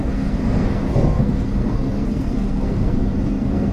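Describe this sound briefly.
Running noise of a JR West 225-series 100 subseries electric train heard on board: a steady low rumble of wheels on rail with a constant hum from the traction motors.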